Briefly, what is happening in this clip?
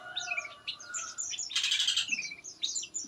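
Mixed songbirds of several species chirping and singing over one another without pause.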